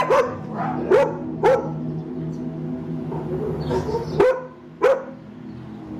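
Dog barking: about seven short, sharp barks, three in quick succession at the start, then single barks spaced out over the following seconds.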